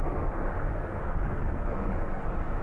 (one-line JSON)
{"title": "Ringaudai, Lithuania - Highway traffic, side rails", "date": "2020-03-19 20:00:00", "description": "Composite stereo field and dual contact microphone recording of highway traffic. Contact microphones capture droning and reverberating side rails, as the cars and trucks are passing by. Recorded with ZOOM H5.", "latitude": "54.88", "longitude": "23.82", "altitude": "74", "timezone": "Europe/Vilnius"}